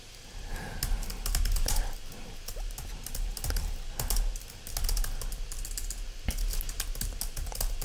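Typing on a computer keyboard: quick, irregular key clicks in short runs with pauses between.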